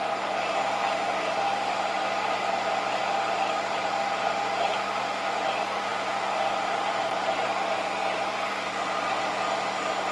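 Nutribullet combo blender's 1200-watt motor running steadily on its high setting, whirring through sea moss and water as it purees them into a smooth gel.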